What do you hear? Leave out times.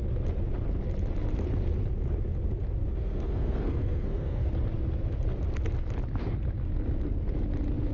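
Steady, loud low rumble of wind buffeting a bicycle-mounted GoPro's microphone as the bike rolls along a dirt and gravel track, with frequent small clicks and rattles from the tyres and bike over the rough surface.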